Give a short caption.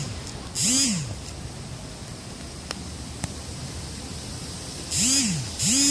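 Dry-mist nozzles spraying with a steady hiss that thickens into a continuous wash of spray noise.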